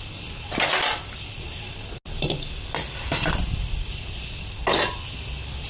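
Stainless-steel plate and bowl clinking and knocking together as cut tomatoes are tipped from the plate into the bowl: a double clink about half a second in, a cluster of clinks in the middle, and one more near the end, over steady background noise.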